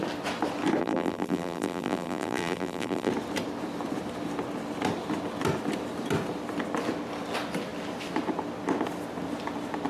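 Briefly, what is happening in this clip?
Screwdriver work on a generator's plastic front panel: scattered clicks, taps and a few sharper knocks as the panel is refastened, over a steady low hum.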